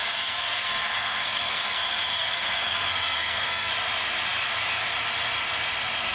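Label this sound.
circular saw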